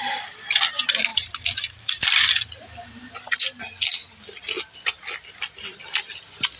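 Eating by hand from steel plates: scattered clicks and crackles of fingers working rice on the plates and of chewing, with one sharp knock and a short noisy crackle about two seconds in.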